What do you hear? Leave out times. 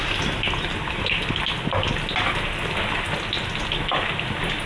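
Squid balls frying in shallow oil in a nonstick wok: scattered pops and crackles over a steady low hiss.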